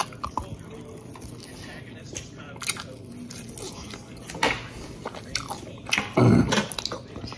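Close-up mouth sounds of a person eating grilled Korean short ribs: biting meat off the rib bones, chewing and smacking, with scattered small clicks. A louder, low thud comes a little past six seconds.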